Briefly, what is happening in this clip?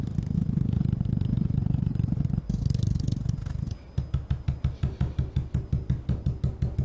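Stencil brush stippling paint through a plastic plaid stencil onto a wooden cutout.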